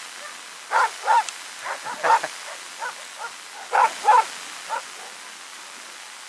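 Alaskan husky sled dogs barking: short barks, mostly in quick pairs, with fainter single barks between.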